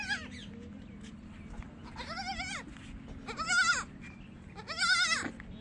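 Goat kid bleating: three loud, high-pitched, quavering bleats about a second and a half apart, with a fainter one at the start.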